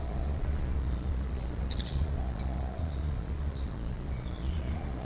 Ln., Lishui St., Da’an Dist., Taipei City - Temporary park
Bird calls, traffic sound, Temporary park, The building has been removed, Buyer is temporary park, The future will cover building